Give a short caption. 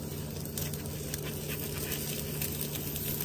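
Omelette eggs sizzling softly in a nonstick frying pan, with faint crackling pops over a steady low hum.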